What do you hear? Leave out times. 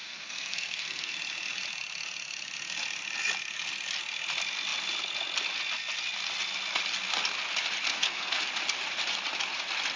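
Plarail toy E1 Series MAX Shinkansen running on plastic track: the small battery motor and gearbox whining steadily, with fast clicking and rattling of the wheels over the track joints.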